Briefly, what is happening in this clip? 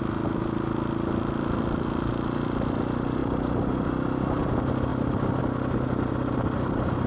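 Tao Tao TBR7 motorcycle engine running steadily while the bike is ridden along a paved road, with a rush of wind and road noise.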